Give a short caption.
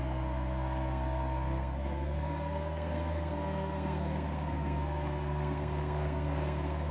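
Heavy diesel equipment engine running steadily.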